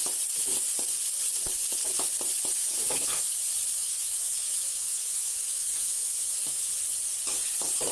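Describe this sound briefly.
Chopped onions sizzling steadily in hot oil in a kadai, while a spatula stirs and scrapes them in irregular strokes.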